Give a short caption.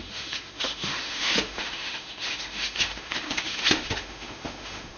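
Two capuchin monkeys play-wrestling on a bed: scattered rustles of the bedding and soft thumps as they tumble and jump, with a few louder scuffles.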